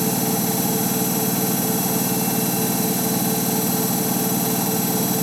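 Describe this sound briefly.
Samsung Eco Bubble WF70F5E2W2X front-loading washing machine drum spinning at a constant speed in its final 1200 rpm spin: a steady hum and whine that holds its pitch throughout.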